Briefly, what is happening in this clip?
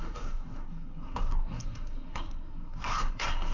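A sealed Upper Deck SP Authentic hockey hobby box and its card packs being handled and opened: wrappers crinkling and tearing in several short bursts, with light cardboard taps and clicks between.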